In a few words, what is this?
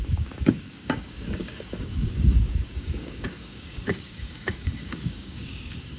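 knocking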